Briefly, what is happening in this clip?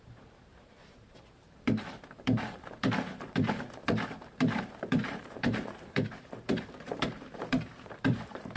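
A hand tool chopping into a hard, packed-earth wall.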